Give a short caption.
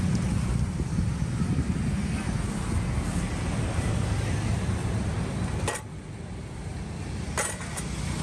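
Busy road traffic with engines running and vehicle horns honking.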